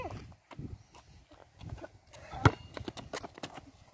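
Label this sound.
children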